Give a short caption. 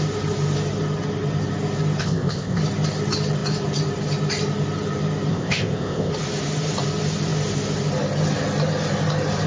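Tomatoes sizzling in a wok over a steady low hum from the wok stove, with the metal ladle scraping and knocking against the wok several times.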